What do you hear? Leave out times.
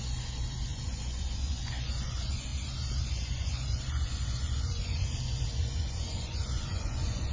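Aerosol can of Flex Seal Clear rubber sealant spraying in one long, steady hiss.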